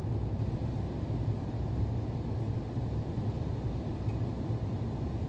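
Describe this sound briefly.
Steady cabin noise inside an Embraer 170 airliner in flight: the low, even drone of its CF34 turbofan engines and the airflow over the fuselage, with no breaks or changes.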